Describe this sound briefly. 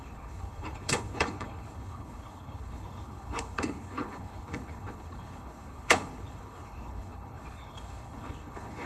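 Wrenches clicking and knocking on the line-set nut of a mini-split air conditioner as it is tightened: a scattering of sharp metal clicks.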